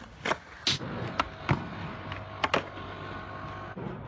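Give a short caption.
Skateboards rolling on concrete, with repeated sharp clacks of boards popping and landing.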